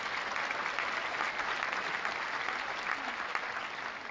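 A small group applauding: many hand claps over a steady clatter, tailing off near the end.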